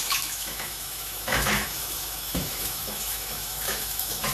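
Pan of water at a rolling boil, with a few soft knocks and splashes as broccoli florets are dropped into it.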